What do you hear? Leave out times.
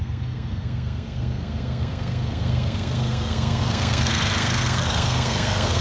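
B-25 Mitchell's twin Wright R-2600 radial engines at takeoff power, growing louder as the bomber comes down the runway and lifts off toward the listener.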